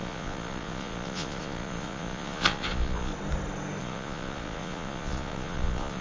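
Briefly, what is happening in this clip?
Steady low machine hum, like a fan, under quiet handling of stink bean pods being slit open with a knife.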